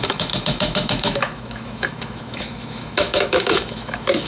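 Sliced onions tipped from a plastic container into an electric pressure cooker's inner pot, making a fast run of small clicks and taps, then a second shorter run about three seconds in.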